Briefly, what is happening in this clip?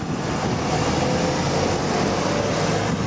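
Porsche cars driving past one after another, their engines running and pulling away.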